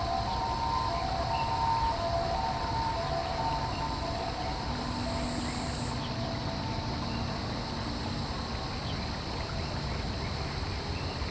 土角厝水上餐廳, 埔里鎮桃米里 - Bird and Stream
Bird and Stream, Bird calls, Dogs barking
Zoom H2n MS+XY
Puli Township, 水上巷, 12 June 2015, ~06:00